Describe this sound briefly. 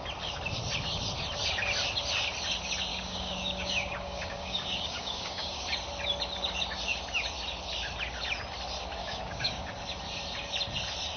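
Many birds chirping in rapid, continuous short calls over a low steady rumble.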